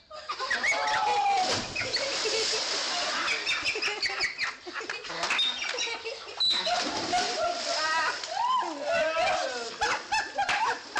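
A splash into a swimming pool about half a second in, as someone jumps in from a height, with water churning for a couple of seconds after. Children shriek and shout over it and keep shouting through the rest.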